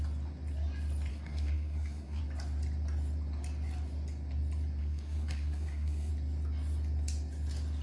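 Young macaques chewing mango slices: faint, irregular clicks and smacks of eating over a steady low hum.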